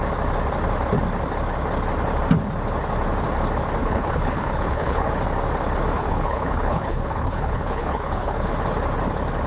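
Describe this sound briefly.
Mack six-cylinder turbo diesel engine of a 1986 Mack RD688S dump truck running steadily at idle.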